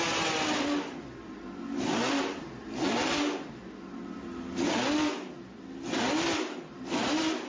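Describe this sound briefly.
A short steady beep.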